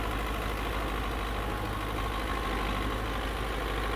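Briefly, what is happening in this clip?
Diesel engine of a Belarus tractor running steadily as it tows a trailer loaded with rice sacks.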